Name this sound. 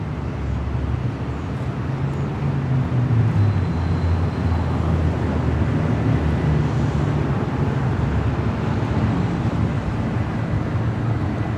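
traffic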